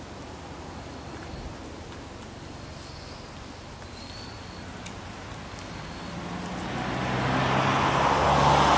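A motor vehicle approaching on a road, its engine hum and tyre noise building steadily from about two-thirds of the way in and loudest at the end.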